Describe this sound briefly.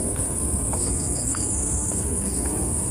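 Steady high-pitched drone of an insect chorus in forest, with a low background rumble and a few sharp clicks.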